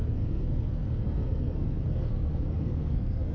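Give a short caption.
Semi-truck diesel engine and road noise heard from inside the cab while cruising at highway speed: a steady, deep drone that holds even throughout.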